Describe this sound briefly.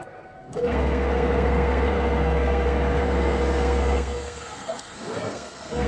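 Richpeace punching-embroidery machine starting its run. A motor whine rises and holds.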